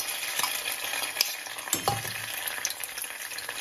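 Ají panca chili paste frying in hot oil in a stainless steel saucepan: a steady sizzle full of small crackles and pops. A dull knock comes about halfway through.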